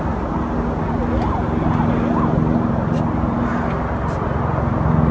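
Distant road traffic, a steady low rumble with a deeper drone swelling twice. A faint tone rises and falls a few times about a second in.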